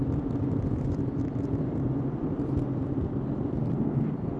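Steady rumble of a car driving on a paved highway, heard from inside the cabin.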